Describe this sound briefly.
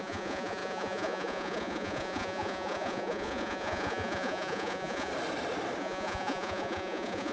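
Intermodal freight train's container wagons rolling past at close range: a loud, steady rumble and rush of steel wheels on the rails, with no letup.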